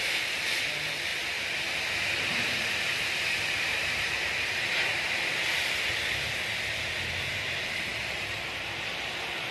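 Steady, loud hissing noise across the drydock, easing slightly toward the end.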